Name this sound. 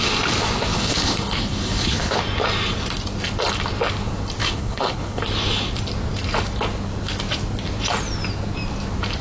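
mouth sounds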